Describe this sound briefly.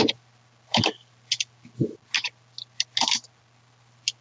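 Typing on a computer keyboard: faint, irregular key clicks in short runs, over a faint steady low hum.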